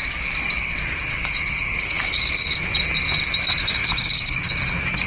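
Crickets and other night insects chirring: a continuous high trill with a pulsing buzz above it, and a few faint clicks.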